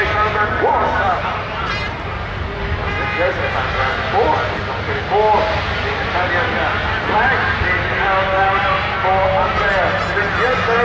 Unnamed Road, Derby, UK - British Motorcycle Grand Prix 2004 ... 125 race(contd) ...
British Motorcycle Grand Prix ... 125 race (contd) ... one point stereo mic to minidisk ...
25 July 2004